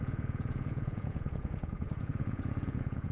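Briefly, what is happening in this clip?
Royal Enfield Classic 350's single-cylinder engine running steadily as the motorcycle rides a rough dirt trail.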